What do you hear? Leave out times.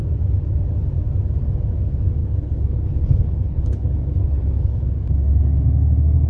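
Inside a highway coach's cabin: a steady low rumble of the engine and the tyres on the road.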